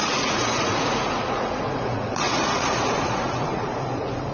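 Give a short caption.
Badminton rackets striking the shuttlecock in a doubles rally.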